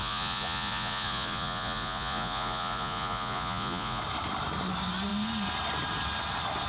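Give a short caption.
Small battery-powered electric motors of two homemade toy tractors whining steadily as they strain against each other in a tug-of-war, the whine stepping up and down in pitch a few times.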